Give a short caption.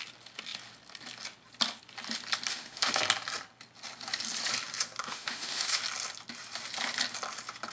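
Close handling noise.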